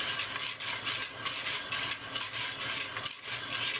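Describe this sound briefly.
Coffee beans being stirred in a clay roasting pot: a steady, dense clatter of many small clicks as the beans scrape and tumble against the pot.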